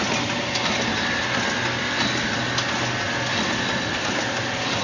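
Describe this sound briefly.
Automatic end sheet tipping machine for bookbinding running steadily.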